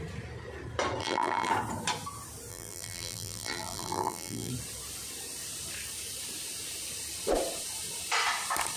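Cubed squash tipped from a plate into an empty aluminium cooking pot, clattering about a second in, followed by a few sharp knocks of metal kitchenware. Near the end a bell-like chime rings out.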